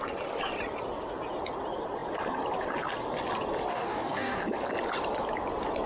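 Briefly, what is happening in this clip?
Steady rush and trickle of a shallow river.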